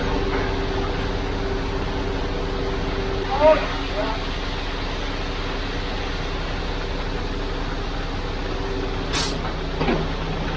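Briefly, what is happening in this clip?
Engine of the concrete placing truck running steadily.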